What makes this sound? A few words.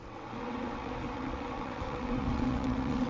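pellet grill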